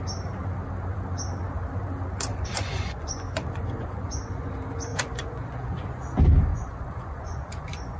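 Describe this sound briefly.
Small metal clicks and taps of a bolt-on battery terminal clamp and cable end being handled and fitted by hand.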